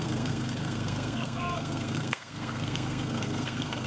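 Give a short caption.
Portable fire pump engine running steadily.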